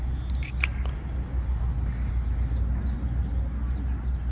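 Steady low outdoor rumble, with a short high bird chirp about a second in.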